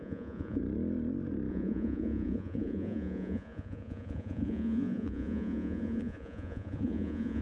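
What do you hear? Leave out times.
2018 KTM 300XC's 300cc two-stroke single, with stock pipe and FMF Turbine Core silencer, revving hard in short bursts as the throttle is opened and chopped over and over while the bike is ridden fast. The engine note rises and falls, with brief drops between bursts.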